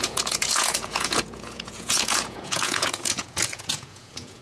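Foil wrapper of an Upper Deck hockey card pack crinkling and tearing as it is ripped open and peeled off the cards, a string of sharp crackles that dies away near the end.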